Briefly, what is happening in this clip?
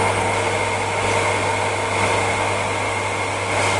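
Steady hum of powered-up bench test instruments: cooling fans running with a low mains hum and a couple of thin, steady whines.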